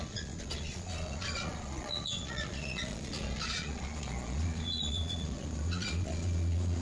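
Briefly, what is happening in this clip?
Outdoor ambience.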